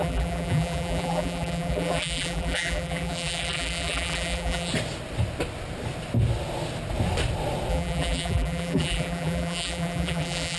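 Self-adhesive aluminum flashing crinkling and rustling as it is handled and pressed down by hand onto plywood. Scattered light taps run through it, with a louder thump about six seconds in.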